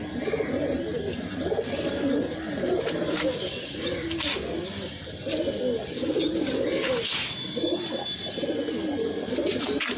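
Several racing homer pigeons cooing continuously, their low calls overlapping, with a few short sharp clicks in between.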